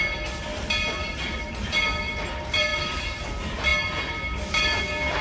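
Steam locomotive bell ringing steadily, one stroke about every second, each ring fading before the next, over the low rumble of the moving train.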